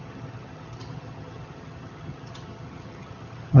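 Two faint computer mouse clicks about a second and a half apart, over low room tone.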